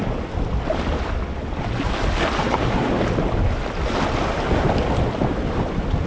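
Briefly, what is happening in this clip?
Small sea waves washing over a rocky shore: a continuous rushing, bubbling wash of water, with a low rumble of wind on the microphone.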